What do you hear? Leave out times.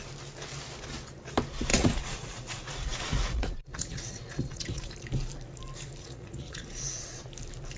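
Close-miked eating sounds: wet chewing, lip smacks and small clicks from people eating noodles and fried rice by hand, over a steady low hum.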